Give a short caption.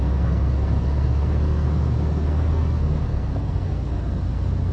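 Toyota Land Cruiser 80 series' 4.5-litre straight-six engine working off-road.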